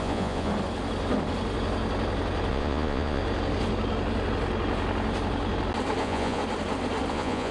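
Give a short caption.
Zoomlion rice combine harvester's engine running steadily.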